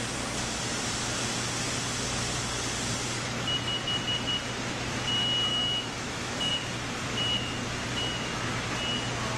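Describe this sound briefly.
Steady din of newspaper mailroom machinery with a low hum, over which an automatic guided vehicle's warning beeper sounds in short, irregularly spaced high beeps.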